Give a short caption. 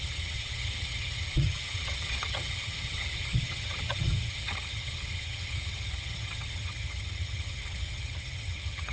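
A canoe being paddled through still floodwater: irregular swishing paddle strokes with a few sharp knocks.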